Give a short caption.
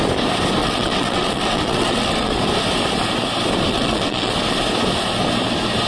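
John Deere 9860 STS combine running while harvesting wheat.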